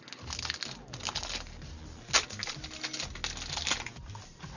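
Crinkly plastic wrapper of a blind-bag toy packet being pulled open and handled, with irregular crackles and one sharper rip about halfway through.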